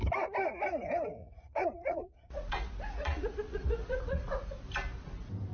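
A yellow Labrador retriever barking and yelping in a quick run of short, pitch-bending calls for about three seconds, followed by quieter sound with a few sharp clicks.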